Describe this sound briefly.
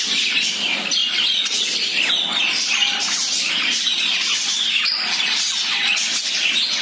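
A flock of budgerigars chattering without a break, many quick high chirps and squawks overlapping.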